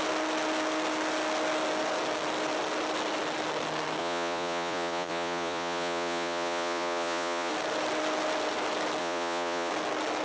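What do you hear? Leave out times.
Electric motor and propeller of an E-flite Maule M7 radio-controlled plane, heard from a camera on board: a steady whine over heavy wind rush on the microphone.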